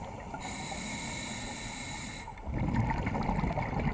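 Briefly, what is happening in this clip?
Scuba diver breathing through a regulator underwater.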